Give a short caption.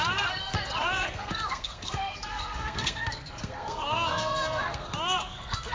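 Basketball bouncing on an outdoor court, under several overlapping voices calling out throughout.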